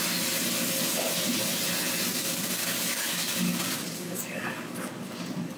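Kitchen tap running into the sink as rice is rinsed to wash out its starch, shut off about three and a half seconds in. A few light clicks follow.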